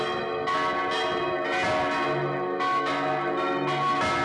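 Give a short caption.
Several church bells swinging and ringing together close up, their clappers striking again and again so that the tones overlap in a continuous peal, with a deeper bell sounding at a slower steady beat beneath the higher ones. The bells are swung on wheels by electric motors.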